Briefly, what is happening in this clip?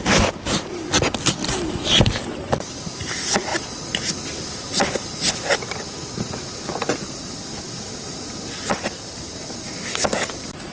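Kitchen knife slicing through a firm peeled fruit and knocking on a plastic cutting board.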